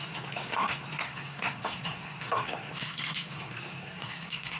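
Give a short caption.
Wooden table parts knocked and set against each other while a table frame is assembled: irregular single clacks and taps.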